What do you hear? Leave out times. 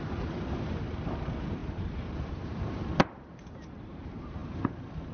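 Aerial firework shells bursting overhead.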